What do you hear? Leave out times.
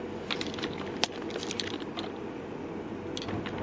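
Steady road and engine noise inside a moving car's cabin, with irregular small clicks and scrapes from the camera's hanging strap rubbing and knocking as the car drives.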